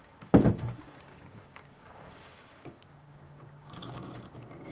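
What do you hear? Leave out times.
Metal clicks, knocks and scrapes from hands working around a cast iron engine cylinder clamped in a milling-machine vise.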